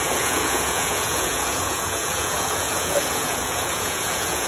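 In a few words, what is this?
flowing water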